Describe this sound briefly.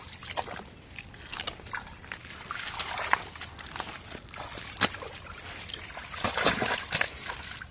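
Hands sloshing and squelching in shallow muddy pond water and wet mud, in irregular splashes.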